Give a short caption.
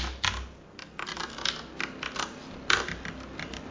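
Typing on a computer keyboard.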